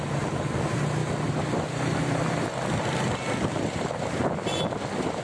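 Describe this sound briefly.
Steady road noise and wind rushing over the microphone from a vehicle driving in highway traffic, with a low engine hum that comes and goes.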